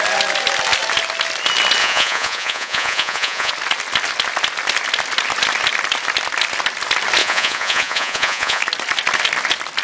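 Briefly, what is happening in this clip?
Audience applauding: dense, rapid clapping from a large crowd.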